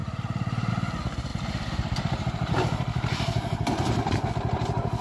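Motorcycle engine running with a steady rapid firing beat as the bike rides down a dirt track. A few sharp knocks and clatters come about three to four seconds in as the bike tips over onto its side.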